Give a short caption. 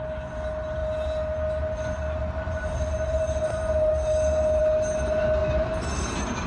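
Blackpool heritage double-deck tram running in on a curve, its wheels squealing on the rails in one steady high tone over a low rumble.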